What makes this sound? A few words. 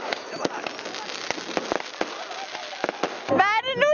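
fireworks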